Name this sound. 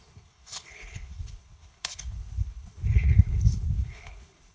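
footsteps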